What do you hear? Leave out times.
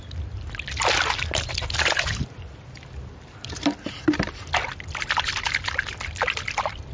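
A hand sloshing and scooping muddy water in a small hole in wet mud, with splashes and squelches in irregular bursts over a low steady rumble.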